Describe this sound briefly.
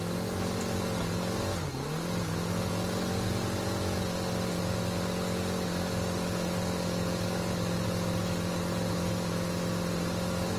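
Mercruiser 350 (5.7 L V8) throttle-body-injected marine engine running steadily at a fast idle.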